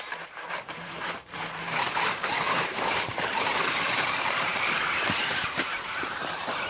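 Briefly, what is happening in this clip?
Dry leaves and dirt crunching and rustling in irregular bursts, with scattered sharp clicks and no steady motor tone.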